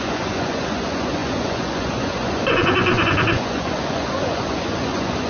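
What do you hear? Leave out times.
River water rushing steadily over a rocky cascade and rapids.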